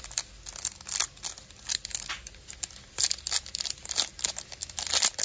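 Foil-lined trading card pack crinkling and crackling as fingers work at its crimped seal and tear it open by hand, in a quick irregular run of sharp crackles.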